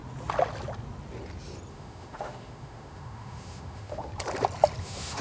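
Light water splashing from a hooked F1 carp fighting at the surface on pole elastic. The splashing is louder about four and a half seconds in.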